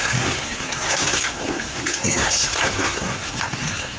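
American crocodile hauling itself out of the river onto the mud bank: irregular wet slaps and sharp knocks, with a brief high chirp about two seconds in.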